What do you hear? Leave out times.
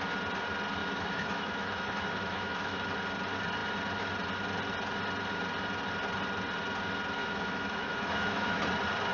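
Metal lathe running, its chuck spinning an aluminium bar while a cutting tool turns down the bar's outside diameter.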